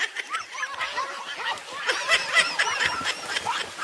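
Several children shrieking and shouting over each other while splashing about as they swim.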